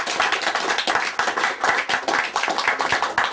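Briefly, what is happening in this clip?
A small audience applauding with dense, steady hand clapping.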